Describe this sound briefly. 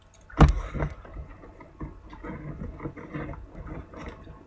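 A sealed trading card hobby box being opened and its packs handled: rustling and crinkling of packaging with scattered clicks.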